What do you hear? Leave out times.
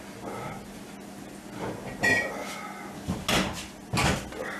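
Scattered knocks and clunks of a cupboard or door and of things being handled.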